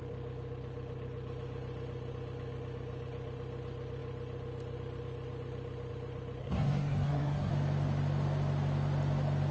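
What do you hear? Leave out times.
Narrowboat's diesel engine running steadily at cruising speed with an even low drone.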